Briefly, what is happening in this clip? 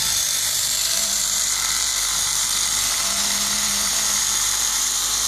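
KM electric straight-knife cloth cutting machine running steadily, its upright reciprocating blade cutting through a thick stack of fabric layers.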